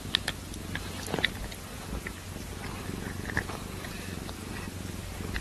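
Domestic cat purring softly as it rubs its face against a rubber-bristled grooming brush, with a few faint clicks of the bristles and fur.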